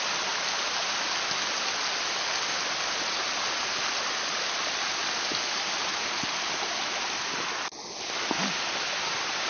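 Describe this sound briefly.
Steady rush of a small waterfall and its stream splashing over rocks.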